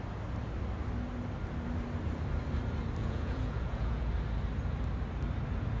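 Steady low outdoor background rumble, with a faint hum from about one to three and a half seconds in.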